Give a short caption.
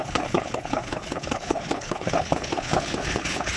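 Steady hum of passing street traffic.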